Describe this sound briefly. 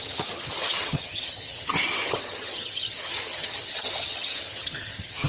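Scattered crunches and scrapes on a gravel road as a branch is worked under a jararacuçu to lift it, with a few short hissy bursts, over a faint steady background.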